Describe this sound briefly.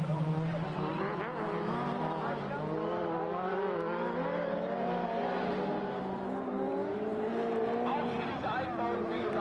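Autocross race cars' engines running hard on a dirt track, several overlapping engine notes rising and falling continuously as the drivers rev, shift and brake through the corners.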